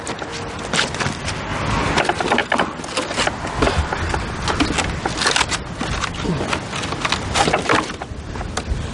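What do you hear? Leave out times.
Wooden ladder knocking and scraping against a mud-brick wall as a man climbs it: scattered sharp knocks and scuffs over a steady background hiss.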